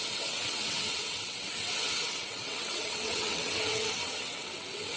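Steady, high hiss that starts abruptly just after the start and carries on evenly.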